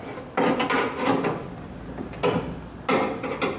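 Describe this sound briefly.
Metal clicking and rattling of a wrench working the window track bolts inside a steel car door, in short, irregular bursts with pauses between.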